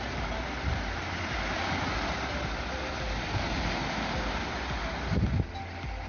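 Small waves washing onto the shore, with wind rumbling on the microphone. A brief low thump about five seconds in.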